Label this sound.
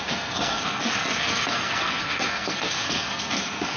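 train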